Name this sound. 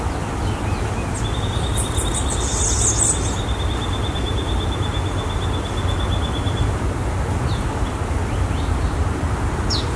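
ambient noise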